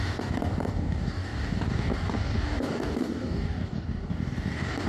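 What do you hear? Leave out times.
Fireworks going off.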